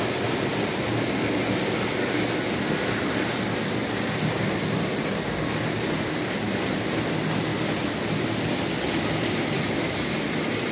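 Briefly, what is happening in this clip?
Märklin H0 model BR 74 steam locomotive running steadily on the track, hauling a freight train of open wagons, with a continuous electric motor hum and rolling wheel noise.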